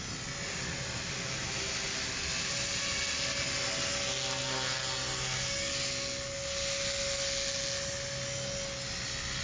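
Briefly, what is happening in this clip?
Align T-Rex 250 electric RC helicopter in flight: a steady whine from its motor and rotors, with a hiss that swells and fades.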